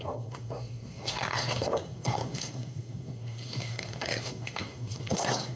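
Pages of a hardcover picture book being turned and handled: faint paper rustles and swishes, the louder ones about one and a half seconds in and near the end.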